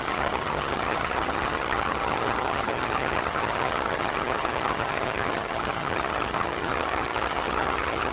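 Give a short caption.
Steady rain falling on wet ground, a continuous even hiss of drops.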